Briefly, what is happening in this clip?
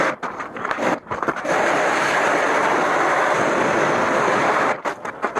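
Pressure washer running, its pump motor humming under the hiss of the water jet blasting dirt off a bicycle's wheels and frame. The spray cuts out briefly several times between long bursts.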